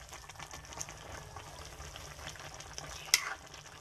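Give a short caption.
Pot of chicken pochero broth bubbling on the stove.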